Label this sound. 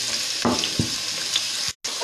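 frying onions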